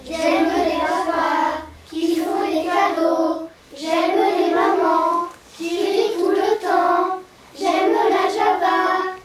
Irai, France - Ecole d'Irai
Les enfants chantent à l'école d'Irai, Zoom H6